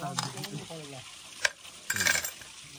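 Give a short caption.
Close-up wet munching and slurping of a juicy melon slice being bitten and chewed.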